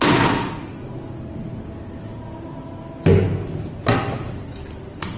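Knocks and clatter from handling a Makita cordless chainsaw, its plastic body and the bar and chain striking a wooden tabletop. There is one loud sharp knock near the start, two more about three and three and a half seconds in, and a small click a little later.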